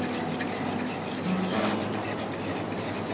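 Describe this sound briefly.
Wire whisk stirring a cornflour custard in a pan: a steady scratchy rasp with small clicks against the pan, whisked until the cornflour thickens it.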